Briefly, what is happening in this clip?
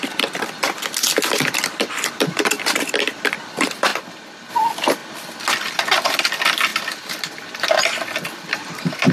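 Small objects being handled.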